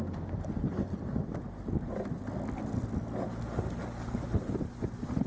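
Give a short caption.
A motor launch's engine running steadily, its pitch shifting a few times, with wind buffeting the microphone and water noise from the moving boat.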